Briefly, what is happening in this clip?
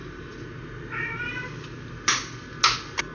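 Sharp clinks and taps of a spoon and bottles against a cast-iron pot.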